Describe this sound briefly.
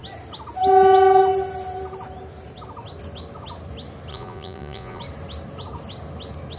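Birds call in repeated clucking series over a fast, steady high ticking.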